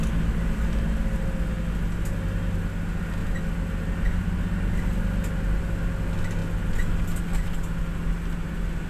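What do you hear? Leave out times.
Inside a moving bus: steady engine drone and road rumble, with a faint engine hum that rises and falls gently as the bus drives on.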